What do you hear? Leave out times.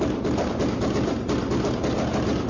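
Drag car engine held on a two-step launch limiter while staged for launch.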